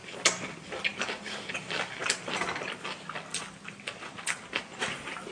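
Close-miked eating: quiet chewing of a mouthful of rice with soybean-paste stew, with many small irregular wet mouth clicks.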